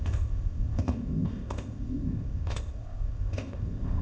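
Computer mouse buttons clicking faintly, about six clicks spaced roughly a second apart, over a steady low hum.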